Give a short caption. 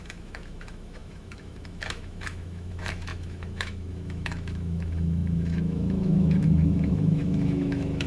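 Small irregular clicks and taps of a screwdriver and fingers working tiny screws out of a plastic drone frame.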